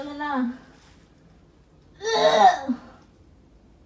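Two short wordless vocal sounds from a person, about two seconds apart, the second louder.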